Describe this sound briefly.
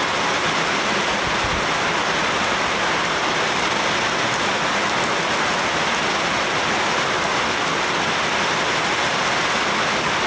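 Heavy rain pouring steadily onto leaves and a flooded paved yard, with a few brief soft low thumps now and then.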